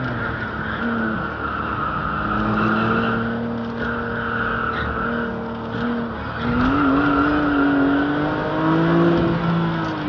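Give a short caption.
Tuned, turbocharged Porsche engine heard from inside the cabin at track speed, its pitch climbing under hard acceleration and dropping away under braking several times, with quick rev blips on the downshifts.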